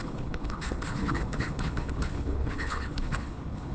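Handwriting with a stylus on a tablet: quick, scratchy pen strokes as a word is written out, over a low steady hum.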